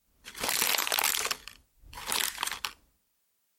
Sound effects > Objects / House appliances
Recorded sound of me playing with a chocolate truffle paper. Tascam DR-05.
opening, truffle, chocolate, paper, tascam-dr05